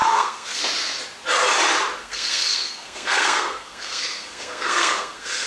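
A man breathing hard in short, forceful puffs, a little faster than one a second, from the exertion of a fast crunch exercise.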